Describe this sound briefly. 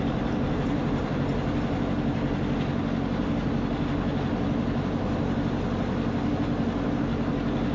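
Farm tractor engine running steadily at a constant pace while towing a hay rake through the windrows.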